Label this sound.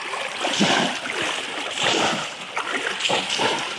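water splash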